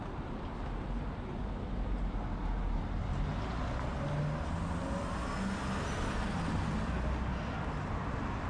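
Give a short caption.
Downtown street traffic.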